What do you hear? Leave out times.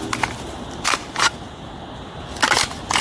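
Sharp, irregular plastic clicks and knocks as a Milwaukee M18 battery and a red plastic battery adapter are handled and slid together.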